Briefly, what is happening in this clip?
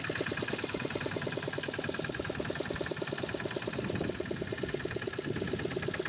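Fishing boat's engine running steadily at idle, a rapid even pulsing.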